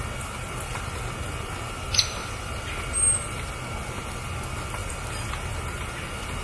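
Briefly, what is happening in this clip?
Small songbirds giving brief, very high-pitched call notes.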